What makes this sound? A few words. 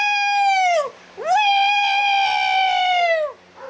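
woman's voice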